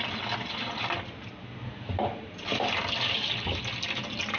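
Whey from freshly curdled milk pouring and splashing out of a steel bowl into a muslin cloth as the curds are strained, with a sharp knock about two seconds in.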